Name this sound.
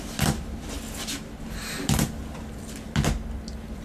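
card case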